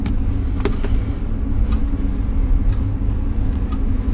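Steady low rumble, with a few faint small clicks from a plastic watch strap and steel case back being handled.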